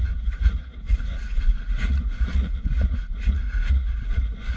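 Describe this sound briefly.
Wind buffeting the helmet camera's microphone and rustling movement across dry grass.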